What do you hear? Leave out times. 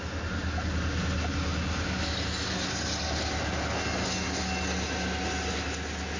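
South Shore Freight EMD GP38-2 diesel locomotives running steadily at close range, a low engine drone with wheels on rail.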